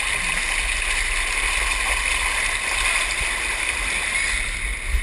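Water rushing steadily down an open flume body slide as a rider slides through it, with a low rumble underneath.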